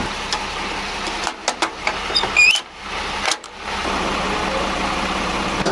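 Truck engine idling steadily, with a few scattered clicks and knocks about one and a half seconds in and again near the end.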